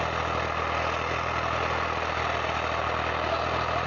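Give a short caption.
Turbocharged 855 tractor's diesel engine running steadily under heavy load, pulling a cultivator through the soil; the engine keeps its speed and does not stall while the tyres slip.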